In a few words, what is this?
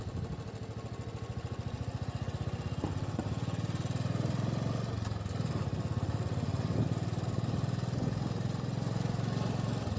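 motorcycle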